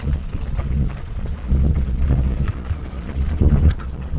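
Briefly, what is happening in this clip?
Wind rushing over a helmet-mounted camera's microphone while riding a mountain bike downhill, with the tyres rolling over dirt and leaf litter and the bike knocking and rattling over bumps.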